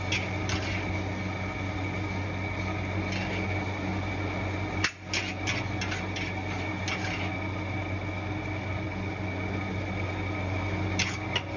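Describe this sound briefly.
Metal spatula clanking and scraping in a wok as char koay teow is stir-fried.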